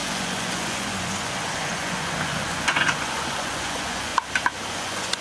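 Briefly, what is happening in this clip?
Steady rush of a stream flowing over rocks.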